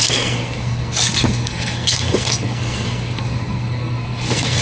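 Comic books being handled and their paper pages flipped: about four short papery rustles, over a faint steady hum.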